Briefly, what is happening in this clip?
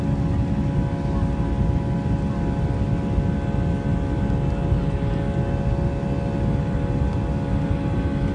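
Boeing 737-800's CFM56 jet engines at low, steady thrust while the airliner taxis, heard from inside the cabin: a deep rumble with several steady whining tones over it.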